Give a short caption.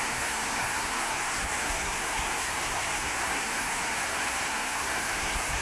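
Steady hum of distant road traffic, with wind buffeting the microphone a few times.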